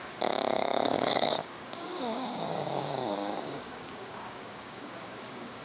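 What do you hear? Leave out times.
Black pug snoring in its sleep.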